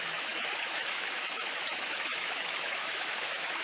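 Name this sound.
stream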